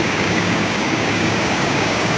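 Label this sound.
river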